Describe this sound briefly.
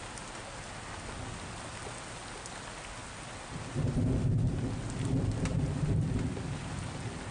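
Steady rain falling.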